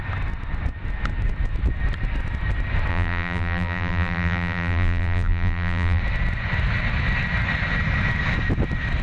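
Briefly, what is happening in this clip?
Airbus A320's twin jet engines at take-off power during the take-off roll.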